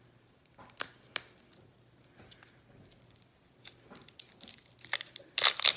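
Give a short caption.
Hands unwrapping and opening a small bottle of rose multi-use face oil: a run of sharp clicks and plastic crinkling.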